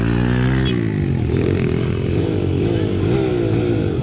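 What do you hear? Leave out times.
Dirt bike engine revving up and falling back again and again, its pitch sweeping up and down, with voices around it.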